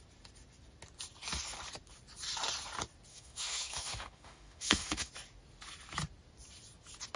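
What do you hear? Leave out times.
Sticker sheets being flipped through and shuffled by hand: irregular rustling and sliding swishes of paper against paper.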